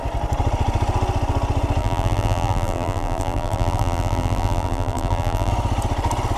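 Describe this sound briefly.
Royal Enfield Himalayan's 411 cc single-cylinder engine running steadily as the motorcycle is ridden along a dirt track.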